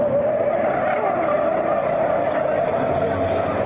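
Racing trucks' diesel engines running hard as the pack goes through a corner, a loud steady engine note that wavers slightly in pitch.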